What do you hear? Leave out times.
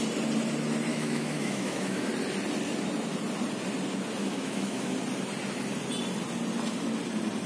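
Busy street traffic, mostly motor scooters with some cars, passing close by. Engine hum swells and fades as individual bikes go past, over a steady roar of tyres and traffic.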